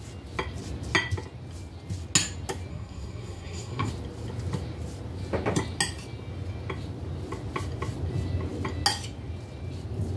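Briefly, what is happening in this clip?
A metal spoon stirring a thick grated-carrot and coconut mixture in a ceramic bowl, scraping and clinking irregularly against the bowl, with a few sharper ringing clinks.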